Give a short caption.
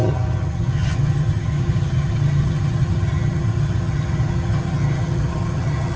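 Union Pacific diesel locomotive hauling a double-stack container train past.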